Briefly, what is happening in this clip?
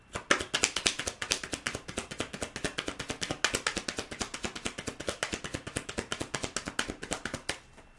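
A deck of tarot cards being shuffled by hand.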